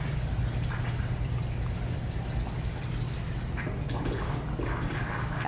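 Mixed saltwater pouring from a refill hose onto a rock at the surface of a reef aquarium, a faint steady splashing over a low hum, with a few small ticks near the end.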